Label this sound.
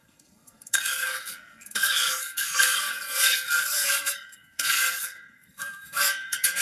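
sizzling griddle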